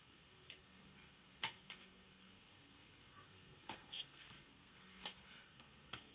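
Irregular sharp clicks and light knocks, about seven in all with the loudest just after five seconds in: a knife and red onions being handled and set down on a wooden cutting board during food preparation.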